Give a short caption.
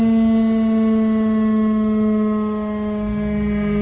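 Federal Signal RSH-10 Thunderbeam siren sounding one loud tone that slowly slides down in pitch. Its loudness swells and eases as the rotating head sweeps around.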